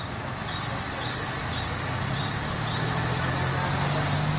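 A motor vehicle's engine hum that grows louder as it draws closer, loudest near the end. Short high chirps repeat about twice a second through the first half.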